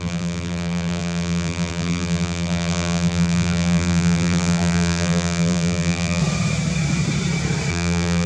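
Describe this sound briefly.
Steady low engine hum of a motor vehicle running nearby, with a steady thin high tone above it.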